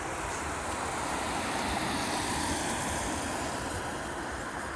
Sound effects > Vehicles
car sunny 07
engine, vehicle